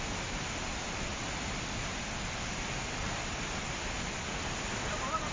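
A waterfall in heavy monsoon flow, pouring and crashing in a loud, steady rush of water.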